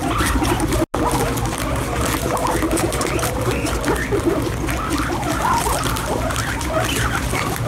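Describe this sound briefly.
A group of guinea pigs munching Brussels sprouts and shuffling in wood shavings, a steady faint crackle with small soft squeaks.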